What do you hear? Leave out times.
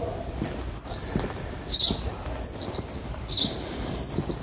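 Songbirds calling.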